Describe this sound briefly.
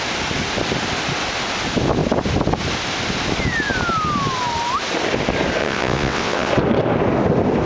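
Heavy rain and gusting wind in a summer storm.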